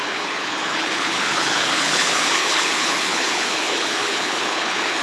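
Two-car KiHa 47 diesel railcar set approaching slowly through yard pointwork: a low diesel engine drone swells about one and a half seconds in and fades again, under a steady broad hiss of rolling and background noise.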